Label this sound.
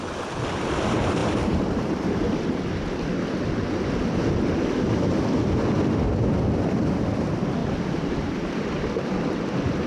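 ocean waves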